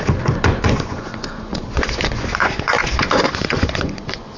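Irregular plastic clicks and knocks, thicker in the second half, as a pair of 8 cm PC cooling fans is handled and pushed into place.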